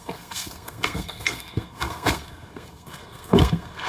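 Parts and packaging being handled in a cardboard box: light scattered rustles and taps, with a louder knock and rustle near the end as a part is lifted out.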